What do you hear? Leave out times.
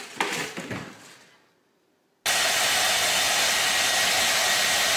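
A handheld hair dryer blowing steadily.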